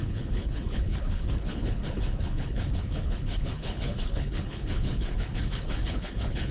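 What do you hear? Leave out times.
A narrow-gauge steam train's passenger coaches running along the track, heard from an open coach window: a loud, steady rumble of wheels on rail mixed with wind on the microphone.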